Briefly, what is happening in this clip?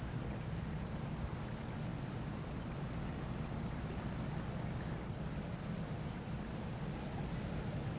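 Evening chorus of crickets: a steady high trill with a regular pulsed chirping just below it.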